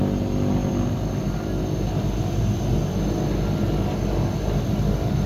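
Turboprop engine and propeller of a small high-wing passenger plane running as it taxis after landing, heard from inside the cabin: a steady loud drone with a low pulsing underneath.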